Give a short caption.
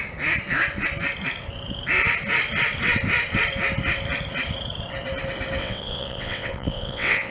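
Duck calls quacked in four quick bursts.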